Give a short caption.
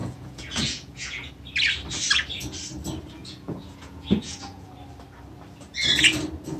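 Budgerigars chirping and squawking in short, scattered bursts.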